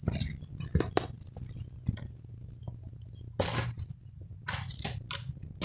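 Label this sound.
hoe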